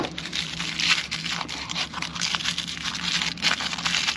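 Thin plastic packaging crinkling and crackling as hands handle and unwrap it: continuous irregular crackles.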